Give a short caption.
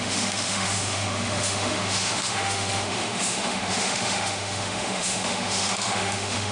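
DXDK-40 vertical granule packing machine running.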